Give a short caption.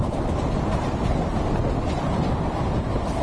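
An Indian Railways passenger train's coaches rushing past close on the adjacent track, heard from the doorway of another moving train. A loud, steady rumble of wheels and rushing air, with a faint clatter of wheels over the rails.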